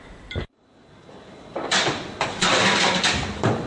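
Dead silence for about a second, then from about two seconds in an irregular run of sharp metallic clicks and clinks: a key being worked in a stiff, stuck lock.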